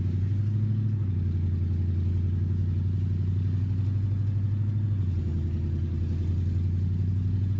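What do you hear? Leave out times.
Swapped-in Lexus 3UZ-FE V8 engine in a Mercedes C230 coupe, heard from inside the cabin while driving: a loud, steady low drone.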